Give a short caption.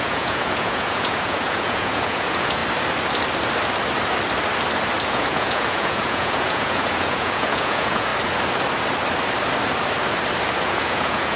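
Steady heavy rain: an even, unbroken hiss of falling rain with scattered individual drops ticking through it.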